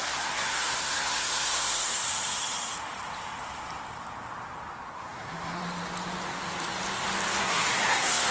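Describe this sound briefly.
A bunch of road racing bicycles passing.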